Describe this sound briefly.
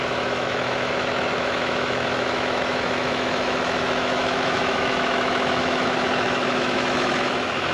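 John Deere 5055D tractor's three-cylinder diesel engine running steadily under load while driving a rotary tiller through the soil.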